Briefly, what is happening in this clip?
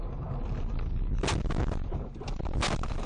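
Car crash heard from inside the crashing car: a heavy rumble.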